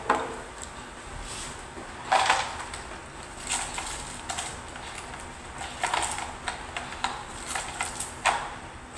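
Small tools being handled and rummaged for in a box: a scattered series of short clicks and rattles, with a sharper clack at the end.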